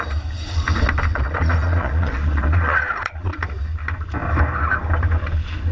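Wind buffeting the microphone aboard a J80 racing sailboat under way, a steady low rumble, with water rushing along the hull and scattered clicks and rattles from the deck gear. A short squeak sounds a little past two and a half seconds in.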